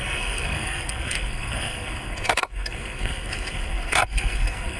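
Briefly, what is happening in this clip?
Wind rushing over a helmet-mounted camera's microphone during a trail ride.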